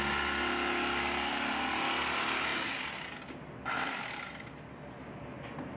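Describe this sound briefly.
Electric carving knife running as its reciprocating blades slice through raw beef for jerky strips.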